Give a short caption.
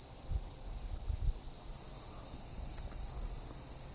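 Insect chorus.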